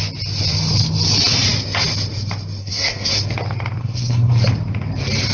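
Paint-loaded mini roller rolling over a wall: a faint, soft rubbing hiss that swells with each of several strokes, over a steady low hum.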